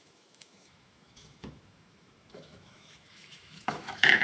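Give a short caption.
Light clinks and knocks of a stainless steel glue pot and small tools being handled on a workbench.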